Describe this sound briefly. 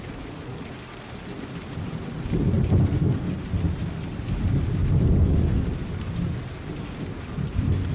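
Steady rain with deep rolling thunder.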